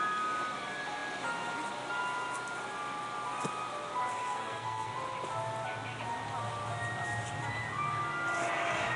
Anyksciai, Lithuania, Halloween park
Walk through Halloween amusement park. Sennheiser ambeo headset.
1 November 2021, ~14:00